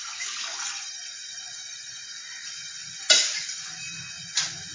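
Milk poured from a steel mug into an aluminium saucepan, splashing for about a second. Later come two sharp knocks, the louder one about three seconds in and another just over a second after it.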